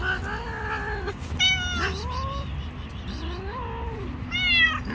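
Cat meowing repeatedly, about six calls of varying pitch: some longer and lower, some short and high, the loudest near the end.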